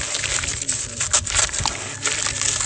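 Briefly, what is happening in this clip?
Chunks of wet grey sand crushed and crumbling in the hands: a gritty crackle with many small sharp clicks as grains break away and drop into shallow water.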